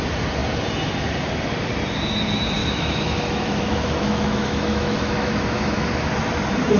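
Jet airliner engines running with a steady roar, a faint high whine coming in briefly around the middle.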